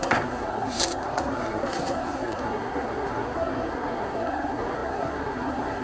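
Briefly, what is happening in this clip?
Steady background hum in a spray-painting booth.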